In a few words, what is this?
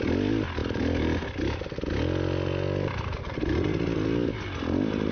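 motorcycle engine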